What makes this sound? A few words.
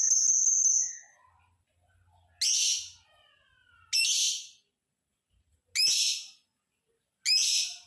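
lovebird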